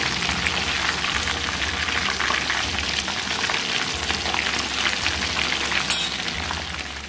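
Flour-coated chicken drumsticks deep-frying in hot oil in a steel karahi: a dense, steady crackling sizzle. The sizzle fades near the end and then cuts off abruptly.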